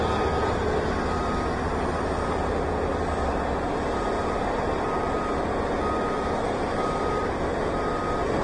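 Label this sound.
wood chipper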